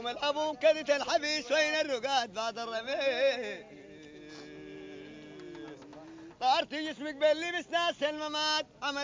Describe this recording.
Tomb Sheik Hamad an-Nyl. In preperation of the dihkr there is singing.